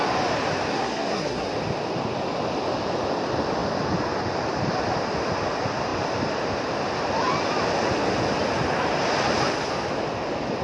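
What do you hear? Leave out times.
Ocean surf breaking and washing up on the beach, swelling louder as bigger waves break, with wind rumbling on the microphone.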